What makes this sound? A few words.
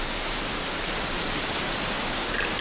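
noise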